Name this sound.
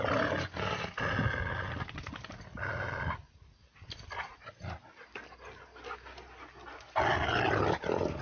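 dogs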